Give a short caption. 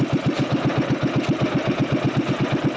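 Small engine of an outrigger fishing boat running steadily at a constant speed, with an even, rapid beat that does not change.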